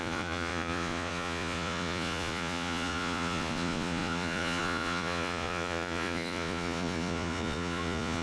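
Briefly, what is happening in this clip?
Electric-hauled container freight train rolling past, the wagons' wheels running and clattering on the rails with some wheel squeal.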